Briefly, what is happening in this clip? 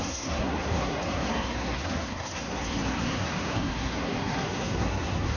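A freight train passing close by.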